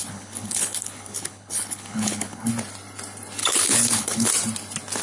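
Clear plastic shrink-wrap crinkling as it is pulled and peeled off a phone box by hand, loudest in a burst about three and a half seconds in.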